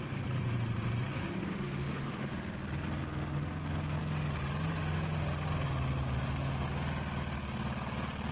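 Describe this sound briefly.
Free-class pulling tractor's engine running flat out under full load as it drags the weight-transfer sled down the track.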